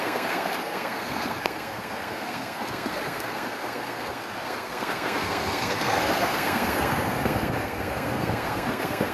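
Sea surf washing on the shore with wind buffeting the microphone, a steady rushing that swells louder about five and a half seconds in.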